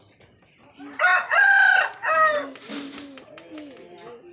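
A rooster crowing once, loudly, a call of about a second and a half that starts about a second in.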